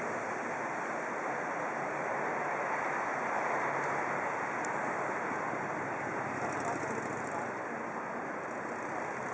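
Motorboats under way at speed, their engines and churning wake water blending into one steady rushing noise.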